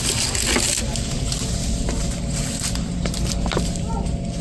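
Steady low background noise of a shop interior, with two sharp clicks of handling, about half a second in and again about three seconds in.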